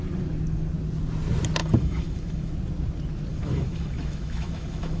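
Wind rumbling on the microphone over water slapping at a kayak, with a few sharp clicks and knocks from handling fishing tackle, the loudest about one and a half seconds in.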